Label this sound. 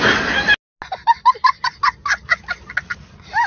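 child laughing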